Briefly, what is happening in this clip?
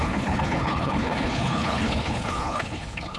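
Heavy earthmoving machinery working: a diesel engine runs steadily.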